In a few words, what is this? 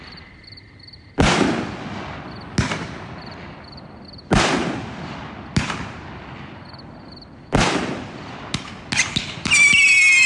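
fireworks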